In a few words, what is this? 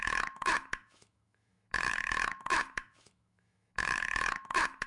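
sound loop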